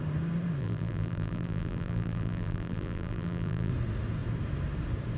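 Car engine hum and road noise inside the cabin of a slowly moving car, the low engine tone rising and falling slightly in pitch.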